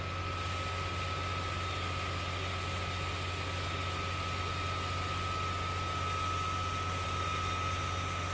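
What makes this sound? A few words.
fire truck engine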